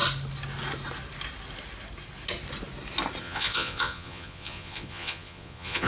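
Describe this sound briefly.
Scattered clicks, taps and short scrapes of a hand tool and metal screws against a small painted wooden rocking chair frame as the screws are worked in by hand, at irregular intervals.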